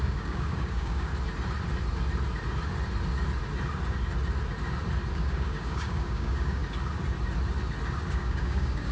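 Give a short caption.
Diesel-electric freight locomotives idling while standing still, a steady low rumble with a faint hum above it.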